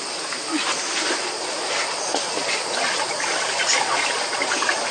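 Steady hiss of insects, with scattered faint rustles and one sharp click a little over two seconds in.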